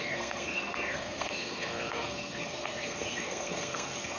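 Baby macaque crying: a string of short, high-pitched calls, each rising and then falling, about two a second, over a steady high hiss with a few sharp clicks.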